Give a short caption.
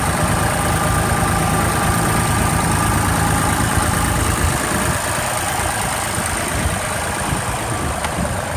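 Vintage tractor engines, among them a Massey Ferguson 35, running steadily while pulling mounted plows through soil.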